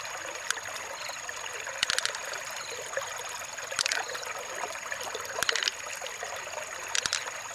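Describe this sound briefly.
Shallow stream water trickling steadily.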